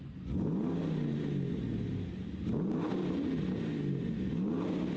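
Land Rover Defender 110's swapped-in 6.2-litre GM LS3 V8 revved three times at standstill, each blip rising and falling back to a rumbling idle. The engine is cold, so the revs are kept short.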